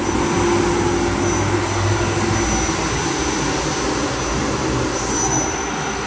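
CNC lathe running a cut with flood coolant spraying inside its enclosure: a steady, fairly quiet wash of spray noise with a thin high tone running through it.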